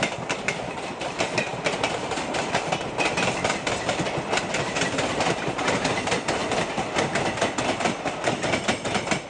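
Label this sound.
train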